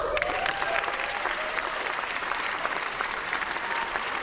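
Audience applause breaking out, with a few cheering whoops in the first second, then steady clapping from a large crowd.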